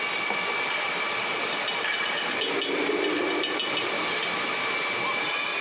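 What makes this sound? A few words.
machinery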